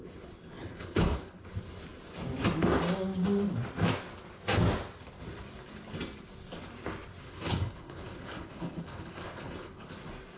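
A cardboard shipping box being torn open by hand: a series of sharp rips and crackles of cardboard, the loudest about five seconds in, with quieter rustling between them.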